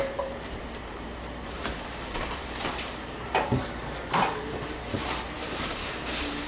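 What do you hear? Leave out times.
Several sharp knocks and clatters of things being handled in a kitchen.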